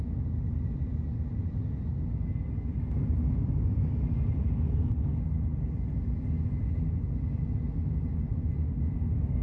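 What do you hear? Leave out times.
Tokaido Shinkansen Nozomi running at speed, heard inside the passenger cabin.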